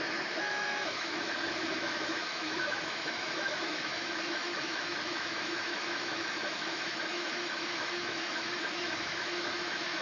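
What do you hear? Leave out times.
Desktop FDM 3D printer running mid-print.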